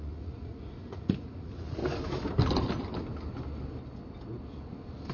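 Metal workshop handling noises: a sharp metal knock about a second in, a short burst of rattling and clattering around two and a half seconds in, and another knock near the end. They come from working the engine hoist, its lifting chain and an engine stand.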